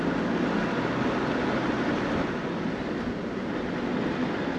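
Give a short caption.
Steady rain and rushing water noise with a vehicle engine idling low underneath.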